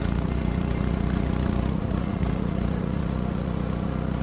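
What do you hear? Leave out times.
Small gas engine of a Wallenstein WXR545PL towable hydraulic log splitter running steadily, its note shifting several times as the hydraulic ram works.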